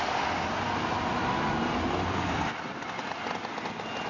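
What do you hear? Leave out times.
Old cars' engines running.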